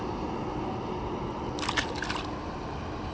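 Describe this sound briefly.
Steady low rumble of distant engine noise.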